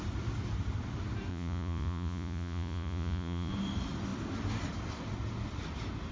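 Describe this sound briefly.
Double-stack container train's well cars rolling past on the rails.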